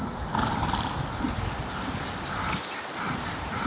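Ridden horse walking on a sand arena surface: soft, regular hoofbeats, with a brief hiss about half a second in.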